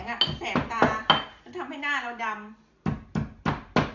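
Stone pestle pounding in a stone mortar, about four strikes a second, with a short break about three seconds in before the pounding resumes. A woman's voice talks over the first three seconds.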